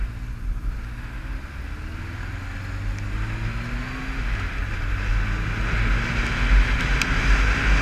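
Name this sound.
motorcycle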